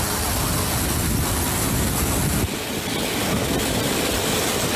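Traffic noise recorded from a moving vehicle, with wind buffeting the microphone as a loud, uneven low rumble. About two and a half seconds in the rumble and hiss drop suddenly, then carry on more softly.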